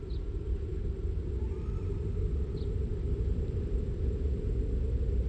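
Low, steady rumbling drone with no beat, part of an ambient soundtrack, with a faint short high chirp twice.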